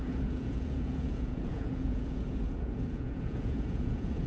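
Car driving on the highway, heard from inside the cabin: a steady low rumble of engine and tyre noise.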